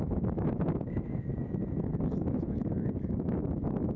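Wind buffeting a phone's microphone outdoors: a loud, continuous low rumble.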